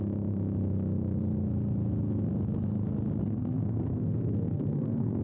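Bored-up Honda Vario 125 automatic scooter with an aftermarket ERM exhaust, running under way with a loud, continuous exhaust note whose pitch shifts as the throttle changes.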